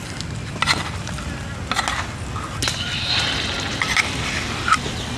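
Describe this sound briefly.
A metal spatula clinking against a bowl and a steel wok, about ten sharp separate clinks, as a paste is scraped off into the oil.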